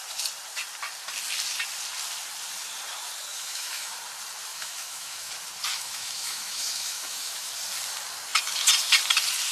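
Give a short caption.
Skirt steak sizzling in skillets over an open log fire, a steady hiss with scattered sharp crackles from the frying fat and burning wood.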